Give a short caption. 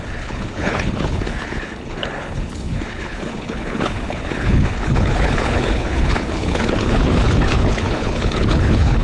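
Scott Spark 950 full-suspension mountain bike rolling along a dirt singletrack, its tyres on the dirt and scattered clicks and rattles from the bike over bumps.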